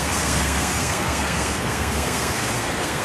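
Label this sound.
weir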